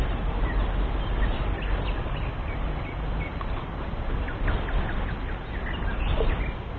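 Wind rumbling on the microphone, with many short bird chirps and calls scattered over it.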